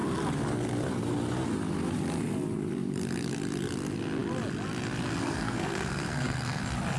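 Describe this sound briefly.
Several motocross dirt bike engines revving up and down as the bikes race around a dirt grasstrack circuit, their pitch repeatedly climbing and falling.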